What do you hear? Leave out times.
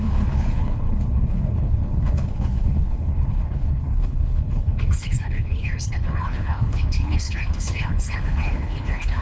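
Steady low engine and road rumble inside a truck cab while driving, with a voice talking over it at intervals.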